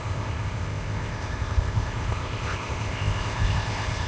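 6.6-litre Duramax V8 turbo-diesel idling, a steady low hum that grows slightly louder.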